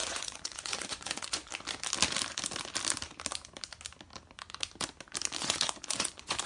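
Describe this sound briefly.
Clear plastic bags around Gunpla kit runners crinkling as they are lifted and handled, in bouts of dense crackling broken by a few short pauses.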